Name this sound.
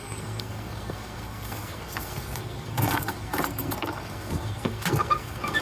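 keys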